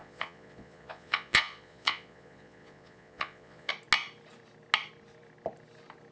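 Small white plastic rolling pin rolling out gum paste on a work board, with about a dozen light, irregularly spaced clicks and taps as the pin knocks on the board.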